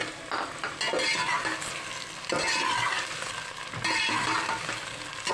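Sliced onions and tomatoes sizzling in hot oil in an aluminium pot, stirred with a metal spoon that scrapes and knocks against the pot in repeated strokes about a second or so apart.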